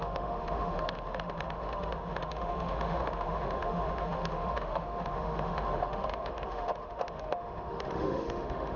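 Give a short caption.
Road noise from a moving road bike: wind rushing over the microphone of a bike-mounted camera and tyres running on asphalt.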